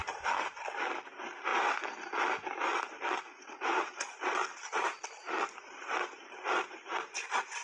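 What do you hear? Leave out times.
Close-miked chewing of reshaped purple ice coated in matcha powder: a rapid, irregular stream of crisp crunches as the ice cracks between the teeth.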